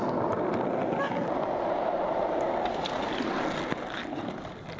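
Skateboard wheels rolling fast on rough asphalt, a steady rumble that fades over the last second as the board slows.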